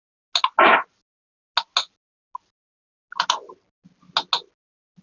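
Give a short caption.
Scattered computer mouse clicks, some in quick pairs, with a few brief soft rustles and bumps between them.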